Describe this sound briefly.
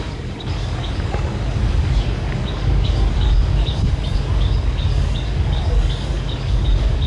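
Forest ambience.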